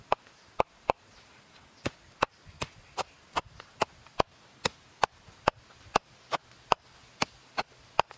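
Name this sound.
cleaver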